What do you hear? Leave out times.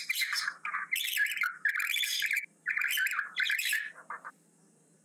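Budgerigar chatter.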